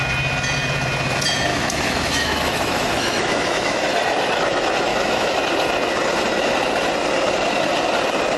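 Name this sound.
train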